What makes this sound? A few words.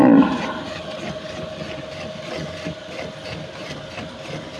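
cow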